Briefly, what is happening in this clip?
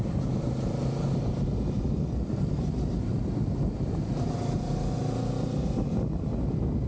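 Kawasaki Z650 parallel-twin motorcycle engine running while riding, its pitch slowly rising and falling with speed, under steady wind noise on the microphone.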